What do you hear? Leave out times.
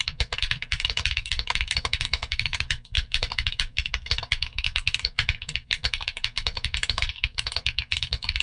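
Fast, continuous typing on a TG67 v3 mechanical keyboard fitted with Gateron Smoothie linear switches and Cherry-profile dye-sub PBT keycaps: a dense, steady run of keystrokes with no pauses longer than a moment.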